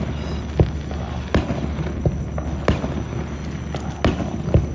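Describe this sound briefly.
Aerial fireworks bursting at a distance.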